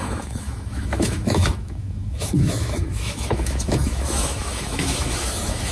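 Handling noise from a camera moving around a car interior: a few soft knocks and rubs, the loudest about two and a half seconds in, over a low steady hum.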